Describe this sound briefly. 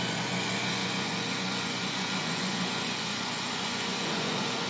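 Double-axis CNC wood lathe running steadily, spinning two baseball bat blanks as its cutters turn the wood, a constant motor hum under the hiss of cutting.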